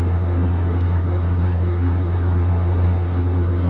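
Steady low drone of engine and road noise inside the cabin of a moving Suzuki Escudo, even in level throughout.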